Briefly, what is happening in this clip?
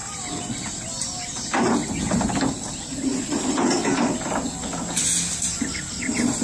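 A young village cow grazing, tearing and chewing grass in uneven bursts, with two sharp knocks.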